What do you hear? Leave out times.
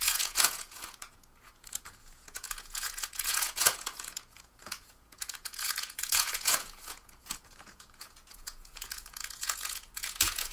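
2016 Panini Contenders Draft football card pack wrappers being torn open and crinkled one after another.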